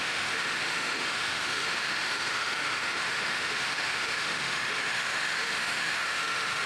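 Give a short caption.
Steady steam hiss from Union Pacific 3985, a 4-6-6-4 Challenger steam locomotive.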